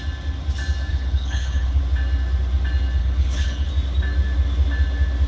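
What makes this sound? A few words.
diesel locomotive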